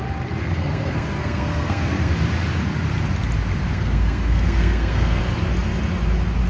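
Wind buffeting the microphone: a steady outdoor hiss with a low rumble that grows stronger about three and a half seconds in.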